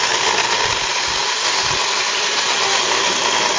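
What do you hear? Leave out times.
Harbor Freight Portland 14-inch corded electric chainsaw running and cutting through dead peach wood.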